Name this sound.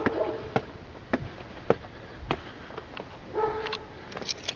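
footsteps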